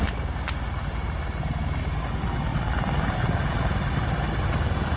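Military helicopter hovering low, its rotor beating steadily. Two brief sharp clicks in the first second.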